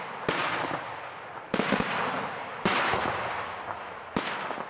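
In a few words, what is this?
fireworks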